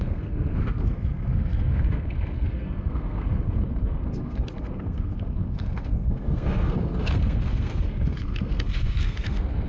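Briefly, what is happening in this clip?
Wind on the microphone and choppy water lapping against a plastic kayak hull, a steady low rush with scattered small knocks.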